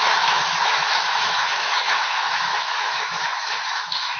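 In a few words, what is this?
applause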